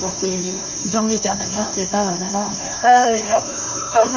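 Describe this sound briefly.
Steady, high-pitched insect chirring runs throughout.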